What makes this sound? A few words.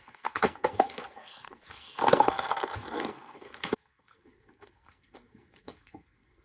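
dog chewing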